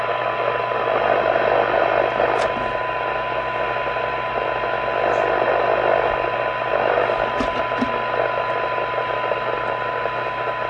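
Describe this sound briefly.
Harrier CBHQ CB base station receiver's audio output on a weak test signal: a steady 1 kHz test tone buried in receiver hiss. The hiss swells and eases a couple of times as the receive coils are tuned for best sensitivity.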